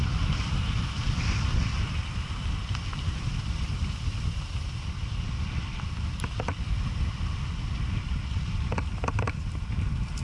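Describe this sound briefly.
Heavy wind rumble on the microphone of a bike-mounted camera riding down a gravel track, with the tyres crunching over the gravel and now and then a sharp rattle or knock from the bicycle.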